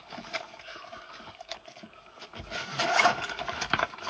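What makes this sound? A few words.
clicks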